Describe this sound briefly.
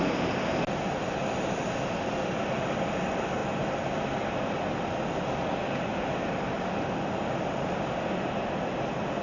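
Steady jet aircraft noise at an airport.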